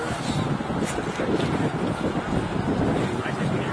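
Indistinct distant voices of rugby players calling out on the field over a steady outdoor rumble.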